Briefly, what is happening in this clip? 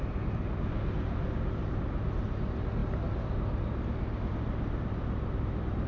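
Steady ambient noise of a large railway station.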